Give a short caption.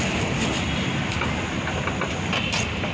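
A steady rushing noise with a few sharp metallic clicks.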